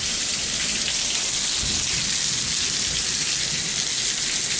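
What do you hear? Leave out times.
Heavy rain falling steadily.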